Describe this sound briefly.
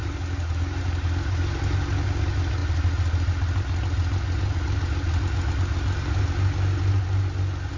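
Porsche 911 3.6 flat-six engine on a test stand running steadily through a short open exhaust pipe, with a strong, even low note that swells slightly now and then.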